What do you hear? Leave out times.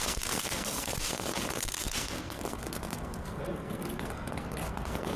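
Tank-shaped novelty ground firework burning.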